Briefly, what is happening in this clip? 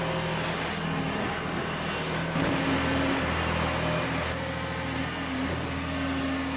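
New Holland L775 skid steer loader's engine running steadily.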